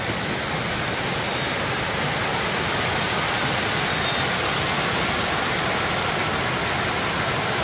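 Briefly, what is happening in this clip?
Fast mountain creek rushing over rocks.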